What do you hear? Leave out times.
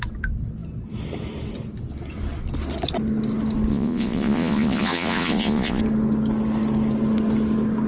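Shallow water sloshing and splashing around a wading angler's legs and hands as a crappie is landed and handled.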